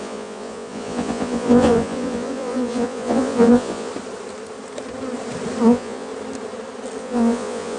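A mass of honey bees buzzing steadily as they are poured out of a 3 lb package into a hive box, with the hum swelling louder for a moment about every two seconds.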